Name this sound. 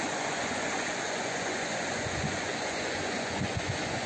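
river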